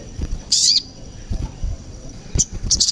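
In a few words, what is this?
sunbird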